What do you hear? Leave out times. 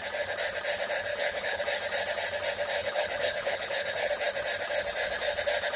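Jensen 20G model steam engine running fast and steadily on steam from a copper boiler: an even, rapid running sound with hiss that holds unchanged throughout.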